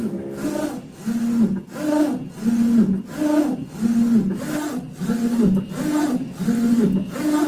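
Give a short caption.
A3 dual-head UV flatbed printer printing: the print-head carriage shuttles back and forth across the bed.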